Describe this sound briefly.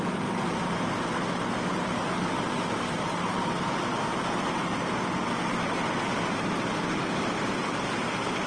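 Army truck engine running under load as the truck is towed out of the sea on a cable, over a steady wash of surf and wind.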